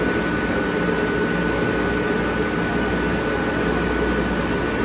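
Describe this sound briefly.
Campbell Hausfeld 10 hp screw air compressor running: a steady, even machine drone with a thin constant whine over it.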